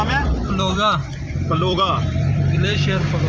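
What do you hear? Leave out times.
Voices talking inside a moving passenger van's cabin, over the steady low hum of its engine and road noise.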